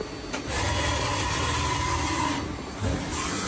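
Banglemaster B12 CNC jewellery machine starting its run about half a second in: a steady low mechanical hum with hiss. It eases to a slightly lower level about two and a half seconds in.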